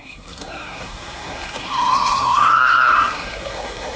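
Swamp ambience of frog-like calls: short, high, rapidly pulsed trills recurring every second or so, and a louder, longer, lower call that swells from about two seconds in and breaks off after about three seconds.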